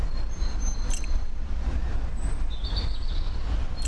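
A steady, deep rumble with a few faint thin high tones over it, and a short sharp click about a second in.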